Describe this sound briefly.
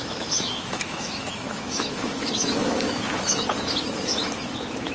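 Small birds chirping and calling in the background: many short, high chirps scattered throughout. A few light clicks stand out over them.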